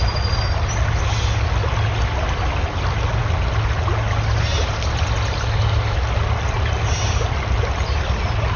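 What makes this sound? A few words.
outdoor ambience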